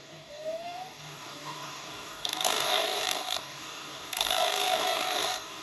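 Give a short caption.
Wood lathe started up, its motor whining up to speed after a few clicks.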